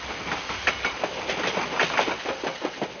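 A train running on rails, its wheels clattering over the rail joints in irregular clicks above a low rumble. The sound starts abruptly just after the beginning and cuts off just before the end.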